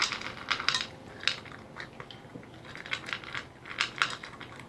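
Toy poodle eating its dinner from a bowl: a run of small irregular crunches and clicks of chewing and of food knocking against the bowl.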